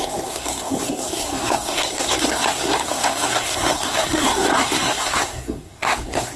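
Wire whisk beating thick cake batter in a ceramic bowl: quick light clicks and wet stirring as the wires hit the bowl. The sound stops briefly about five and a half seconds in, then comes a sharp knock.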